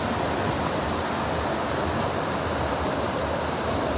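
Steady rush of a rocky mountain stream and a small cascade pouring between boulders into a clear pool.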